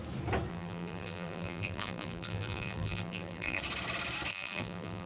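Light clicks and knocks of metal parts being handled, then, past the middle, a cordless drill briefly driving a stepper-motor mounting bolt: a quick run of rapid clicks ending in a short loud burst.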